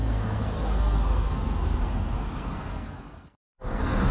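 Outdoor wind rumble buffeting the microphone, a steady low rumble with a hiss above it. It fades out a little past halfway, drops to silence for about half a second, then cuts back in.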